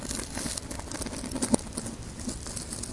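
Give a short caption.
Fingers handling the two halves of a cut-open plastic toy frog, its filling of small beads clicking and rustling as the halves are pressed back together.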